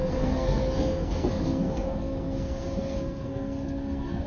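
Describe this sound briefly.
Running sound inside a JR West 223-0 series electric train with a Toshiba GTO inverter: the traction motor whine rises slowly in pitch as the train gathers speed, over a steady wheel-on-rail rumble.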